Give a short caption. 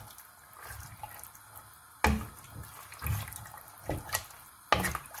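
Wooden spoon stirring chunky ingredients in water in a stainless steel pot.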